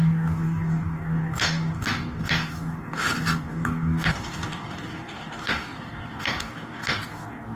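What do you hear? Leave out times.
Kitchen knife cutting through potato onto a plastic cutting board.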